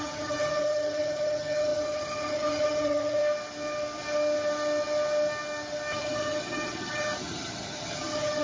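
CNC router spindle running at a steady high-pitched whine as its bit carves a relief pattern into a wooden door panel, with the hiss of the cutter chipping the wood. About two-thirds of the way in, the whine fades for a couple of seconds while the cutting noise grows, then returns.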